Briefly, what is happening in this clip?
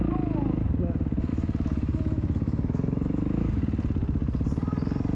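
Motocross bike engines running hard, their pitch rising and falling as they rev on and off the throttle.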